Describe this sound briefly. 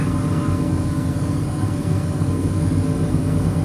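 Low, steady droning hum of an eerie ambient score.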